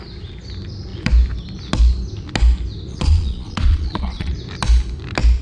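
Hatchet with its blade set in a fallen branch knocked down against a wooden stump to split and shape a tent peg. A steady series of sharp wooden thuds, one about every two-thirds of a second, starting about a second in.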